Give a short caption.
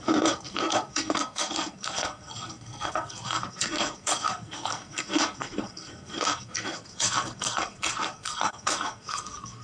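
Close-up eating sounds: crisp crunches and chewing of crispy fried chicken, many irregular crunches in quick succession.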